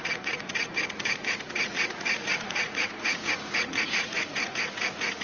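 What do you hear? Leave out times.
Senfeng 100-watt laser engraver raster-engraving glass: the head's motors and belt drive whirr back and forth in a fast, even, pulsing rhythm.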